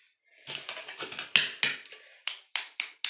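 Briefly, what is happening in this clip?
An eggshell being tapped with a hand-held kitchen utensil to crack it open.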